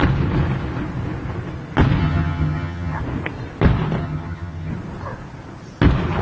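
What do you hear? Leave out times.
Aerial firework shells bursting.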